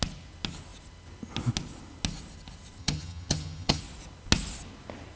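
Chalk writing on a blackboard: faint, irregular taps and clicks of the chalk against the board, with a short scratch of a stroke near the end.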